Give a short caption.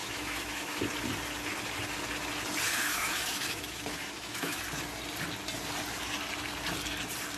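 Chicken and mixed vegetables sizzling in a hot non-stick wok while being stirred, with scattered clicks and scrapes of the utensil against the pan.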